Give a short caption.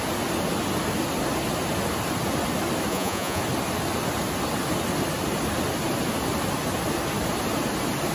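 Tiered waterfall pouring over rock ledges into a rocky stream: a steady, even rush of falling water.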